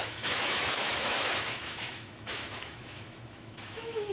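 Thin clear plastic garment bag crinkling and rustling as it is torn open and handled, loudest in the first second and a half and then fading. Near the end there is a brief hummed note.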